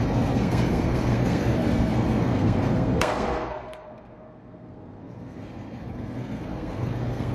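A single sharp handgun shot about three seconds in, over a loud steady rushing noise with a low hum; after the shot the rushing noise drops off and slowly builds back up.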